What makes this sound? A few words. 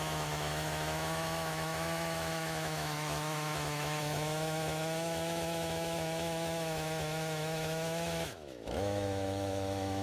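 chainsaw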